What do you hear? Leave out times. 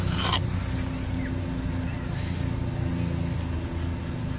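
Insects trilling.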